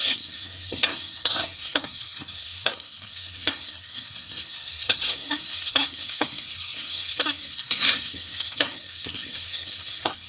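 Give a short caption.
Carrot cubes frying in oil in a wok: a steady sizzle, with a metal ladle scraping and tapping against the pan as they are stirred.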